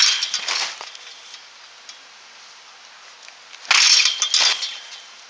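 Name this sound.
baseball bat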